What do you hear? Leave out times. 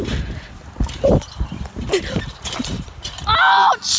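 Irregular thuds of someone bouncing and landing on a trampoline mat.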